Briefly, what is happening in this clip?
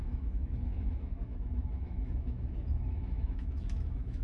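Vintage Porsche race car's engine idling with a steady low rumble, heard from inside the cockpit.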